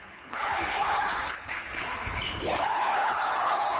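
Handball game in a sports hall: the ball bouncing on the hall floor amid shouting voices of players and spectators, with one rising shout a little past the middle.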